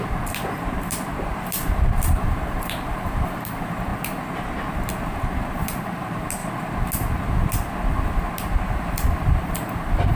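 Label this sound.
kitchen utensils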